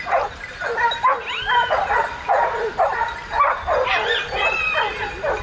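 Dogs barking and yipping in quick, overlapping barks, with a few higher rising yelps mixed in.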